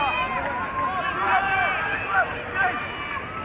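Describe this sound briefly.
Many overlapping voices shouting and calling out on a lacrosse field, short indistinct yells from players, sidelines and a sparse crowd, with no clear words.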